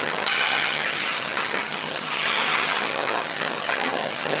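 Ice hockey play: skate blades scraping and carving the ice, with a few sharp clacks of sticks and puck.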